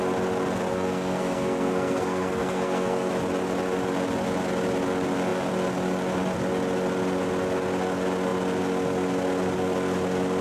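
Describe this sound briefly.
Airboat engine and air propeller running at cruising speed: a loud, steady drone.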